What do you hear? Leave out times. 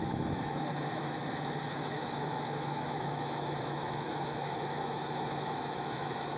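Soybean oil press and extrusion machinery running steadily.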